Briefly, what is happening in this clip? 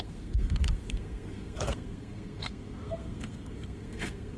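Sound-design soundscape of scattered sharp clicks and scratchy ticks over a steady low rumble.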